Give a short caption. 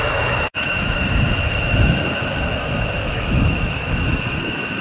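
F-15 fighter jet engines running at ground idle, a steady high-pitched whine over a low rumble.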